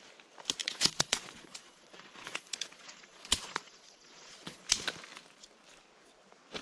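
Campfire crackling, with sharp irregular pops and snaps of burning wood, several in quick succession about half a second in.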